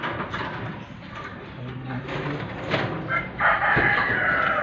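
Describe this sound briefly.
Zebra doves (perkutut) cooing in aviary cages, calls coming on and off.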